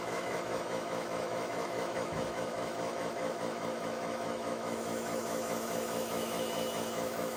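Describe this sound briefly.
Bench belt sander running steadily: a motor hum with many even tones that does not change pitch, with three short spells of added hiss.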